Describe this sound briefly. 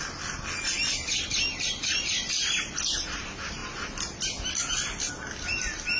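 Several common mynas chattering and calling to one another.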